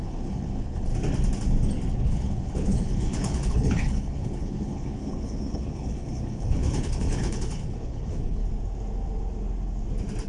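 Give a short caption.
City bus heard from inside while driving: a steady low rumble of engine and road noise, with frequent short knocks and rattles.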